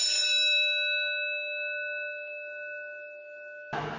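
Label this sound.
school bell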